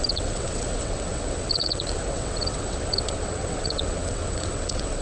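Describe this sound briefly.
Oriental greenfinch giving its short contact calls: quiet, high chirps, one at a time or in quick little runs, scattered throughout. Under them is a steady rumble of strong wind, picked up through a parabolic microphone.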